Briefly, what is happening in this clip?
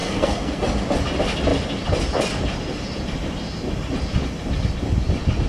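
Freight train of hopper wagons rolling slowly out behind an electric locomotive.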